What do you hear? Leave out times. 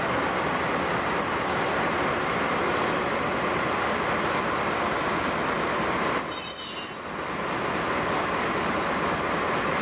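DD51 diesel-hydraulic locomotive running as it moves slowly along the track.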